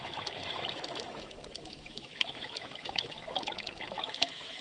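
Underwater sound of a scuba diver's exhaled bubbles gurgling and hissing, coming in two waves, with many short sharp clicks scattered throughout.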